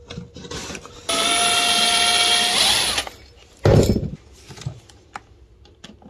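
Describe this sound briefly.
Metabo cordless drill driving screws into stair timber in a series of short bursts of motor whine, some rising as the motor speeds up. The loudest bursts carry a fast rattling pulse.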